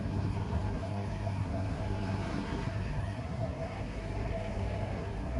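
Downtown street traffic: motor vehicle engines running with a steady low rumble, and a thin steady whine held from about a second in.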